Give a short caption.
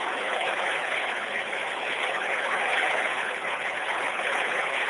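Tamar-class lifeboat's twin Caterpillar C18 diesel engines running steadily under way, under a loud, steady rush of water from the churning stern wake.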